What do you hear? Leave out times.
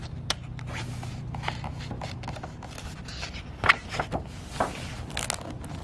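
Pages of a picture book being turned and smoothed flat by hand.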